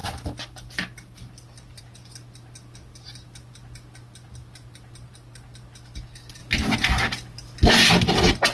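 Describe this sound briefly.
Soviet marine wall clock movement being wound with its key: the mainspring's ratchet clicks in quick runs, mixed with handling knocks on the metal movement.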